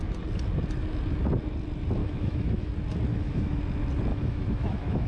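Road traffic noise with wind on the microphone: a dense, steady rumble of passing vehicles with a faint engine hum underneath and a few light clicks.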